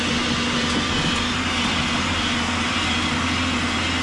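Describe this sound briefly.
Hyundai 210 crawler excavator's diesel engine running steadily over rushing river water.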